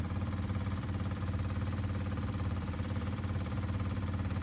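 Engine of a small wooden river motorboat running steadily under way: a low, even drone with a fast, regular pulse.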